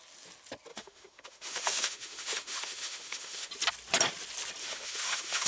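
Clear plastic packaging film crinkling and rustling as it is pulled off a wrapped grill part, a run of irregular crackles starting about two seconds in after a few faint clicks.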